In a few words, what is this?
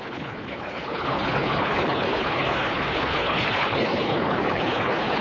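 noise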